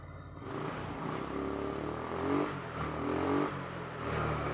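Honda Vario 125 scooter's single-cylinder engine being revved, rising and falling twice, about a second apart. It runs and revs cleanly with the fault repaired: a shorted speedometer wire, which had been blowing the fuse and setting code 12.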